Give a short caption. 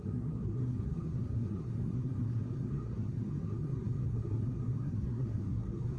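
Steady low drone of an ATR 42 turboprop's engines and propellers heard inside the passenger cabin in flight, with a thin steady high tone above it.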